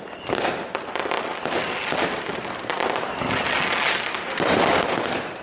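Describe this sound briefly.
New Year's fireworks going off all around: a dense, irregular string of bangs and crackles.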